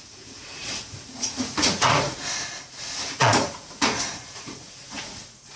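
A few short knocks and bumps against a stacked washer and dryer as clothes are handled and moved between the two machines, the loudest about one and a half seconds in.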